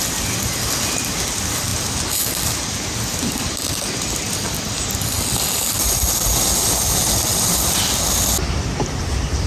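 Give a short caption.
Meat in a hinged wire grill basket sizzling over hot charcoal, a steady hiss with scattered crackles and pops.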